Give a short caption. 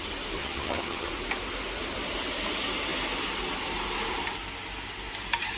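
Cooked noodles lifted with chopsticks out of a stainless steel pot of water into a bowl: water splashing and dripping off the noodles, with a few light clinks of the chopsticks against the pot, over a steady hiss.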